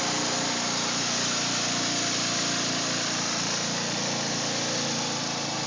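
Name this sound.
lawn mower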